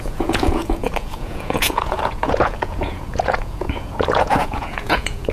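A person chewing and eating close to a clip-on microphone, with frequent irregular mouth clicks; about three and a half seconds in she sips a drink through a straw.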